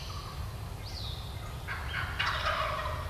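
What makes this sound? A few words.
turkey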